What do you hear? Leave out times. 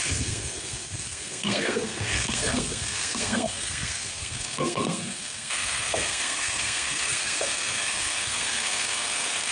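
Red chilli-paste sauce, just thinned with a little water, sizzling and bubbling in a metal wok. A metal spatula stirs and scrapes across the wok in irregular strokes, with a few sharper metallic scrapes.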